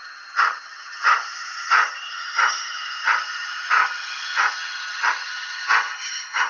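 Sound decoder of a Rivarossi H0 Union Pacific Big Boy model locomotive playing steam exhaust chuffs from its onboard speaker while the model runs: an even beat of about one and a half chuffs a second over a steady steam hiss.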